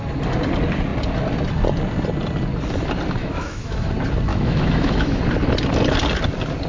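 Mountain bike rolling fast down a dry dirt trail: knobby tyres rumbling over loose dirt and gravel, with sharp rattles and knocks from the bike over bumps and wind buffeting the camera's microphone.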